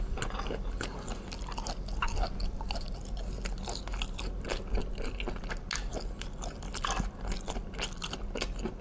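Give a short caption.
Close-up eating sounds of a person biting and chewing braised cat's eye snail meat taken from the shells, with many short sharp clicks and smacks scattered throughout.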